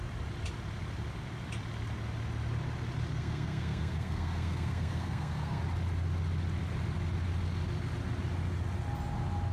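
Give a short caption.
A vehicle engine idling: a steady low hum, with a few faint ticks.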